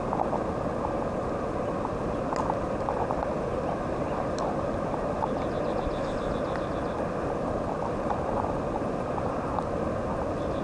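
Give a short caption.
Steady low hiss of a small canister gas stove's burner under a pot.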